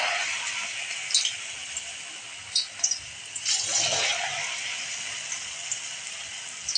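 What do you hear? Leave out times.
Balls of battered shredded cabbage (Manchurian pakoda) deep-frying in hot oil in a wok.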